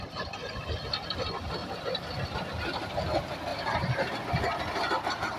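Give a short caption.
New Holland Ghazi tractor's diesel engine running while its front-mounted reaper cuts standing wheat, with a busy mechanical clatter over the engine hum. It grows louder as the tractor comes closer.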